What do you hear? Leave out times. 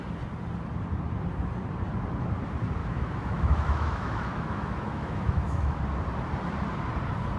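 Road traffic.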